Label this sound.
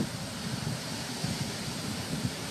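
ocean waves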